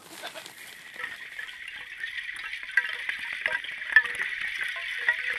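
Candle ice on a lake tinkling: many small, irregular clinks and pings over a steady hiss, beginning about half a second in.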